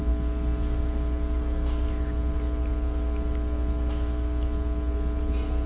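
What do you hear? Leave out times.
Steady low electrical hum, a mains hum in the recording.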